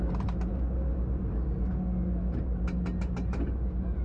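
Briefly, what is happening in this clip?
Istanbul heritage tram rolling along its street track, heard from on board: a steady low motor hum under the rumble of the wheels.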